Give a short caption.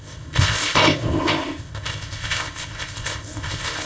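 Clear plastic wrapping around a large paper roll crinkling and rustling as it is handled, with a few sharp knocks.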